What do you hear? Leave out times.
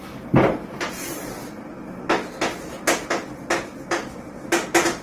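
Chalk tapping and scraping on a blackboard as words are written.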